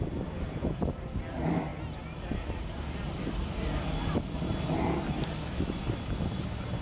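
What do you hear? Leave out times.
Classic car engines running at low speed as the cars roll slowly past one after another, with a crowd talking around them.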